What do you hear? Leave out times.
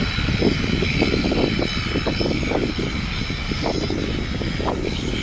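Electric shearing handpiece running steadily, its motor whining as the comb and cutter clip through alpaca fleece.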